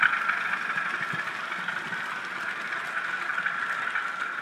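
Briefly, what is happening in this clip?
Bachmann model train running past on the layout's track with a steady hum.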